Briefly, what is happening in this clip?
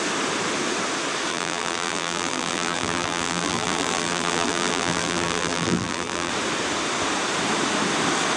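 Ocean surf washing onto a beach.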